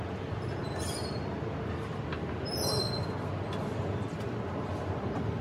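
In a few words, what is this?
background noise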